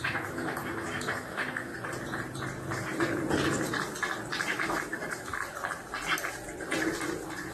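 Sphynx cat lapping milk from a bowl: faint, rapid wet ticks of its tongue.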